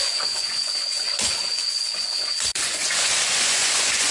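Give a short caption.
Forest ambience of insects trilling at a steady high pitch.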